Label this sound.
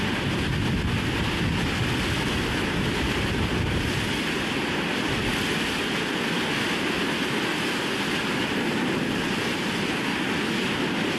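noise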